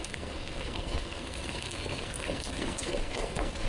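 Bicycle rolling along a dirt and gravel trail: a steady low rumble with scattered sharp clicks and rattles, a few louder ones near the end.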